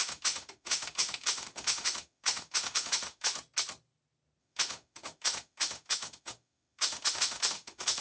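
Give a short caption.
A 1927 Underwood Standard four-bank typewriter being typed on: quick runs of type bars striking the platen, broken by a few pauses.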